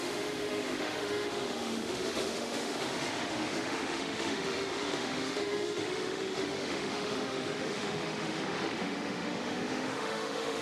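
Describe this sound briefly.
A pack of Super Pro Truck race engines running at racing speed, their overlapping engine notes rising and falling as the trucks come through the turns and go down the straights.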